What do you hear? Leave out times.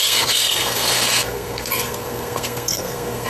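Small metal parts and hardware being handled, clinking and rattling in scattered clicks.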